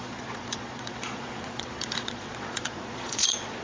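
Small metal-on-metal clicks and ticks as pliers grip a brass carburetor needle seat and turn it off a bolt and socket. A quick cluster of sharper clicks comes about three and a half seconds in, over a faint steady low hum.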